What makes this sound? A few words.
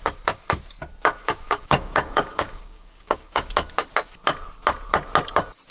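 tapping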